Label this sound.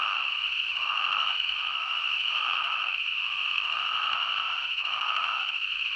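toad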